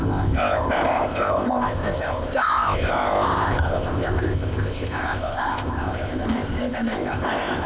Terlizzi BA, Italia - open-air city market
open-air city market
Terlizzi BA, Italy, 17 February 2015, 10:30